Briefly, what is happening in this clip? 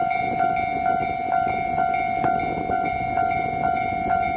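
A railway warning signal sounding continuously as a train approaches: one steady high tone with a regular pulsing beat, over a low rumbling noise.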